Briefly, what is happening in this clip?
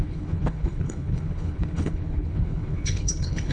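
Metal plumbing fittings clicking and clinking as a stainless steel shower-hose adapter and braided hose are handled at a chrome angle valve.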